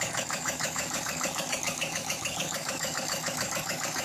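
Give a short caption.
A TVS XL Super moped's single-cylinder two-stroke engine, converted to run on compressed air, running with a rapid, even chuffing of air-exhaust puffs.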